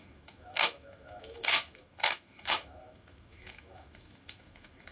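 Plastic 3x3 Rubik's cube being turned quickly by hand: sharp clacks as the layers snap round, five in the first three seconds, then a few faint ticks.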